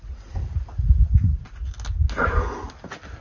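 A climber's sharp, breathy exhale of effort a little over two seconds in, among low thuds and scuffs of his body and shoes moving on the sandstone overhang.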